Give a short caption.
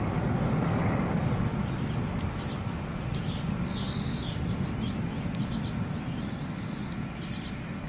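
Airplane overhead, its low rumble slowly fading away.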